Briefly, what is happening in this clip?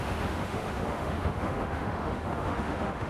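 Ocean surf breaking on a sandy beach, with steady wind buffeting the microphone as a low rumble.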